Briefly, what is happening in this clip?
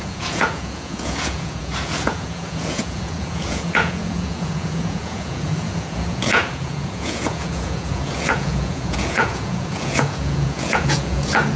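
Chef's knife slicing an onion on a plastic cutting board.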